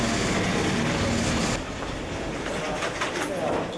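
Water bottling line running: a loud, steady mechanical noise with a low hum and rattling, which drops in level a little under two seconds in and goes on more quietly with scattered clicks.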